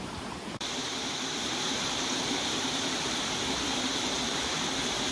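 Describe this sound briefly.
Steady rush of a small stream and waterfall flowing over rocks and a low weir.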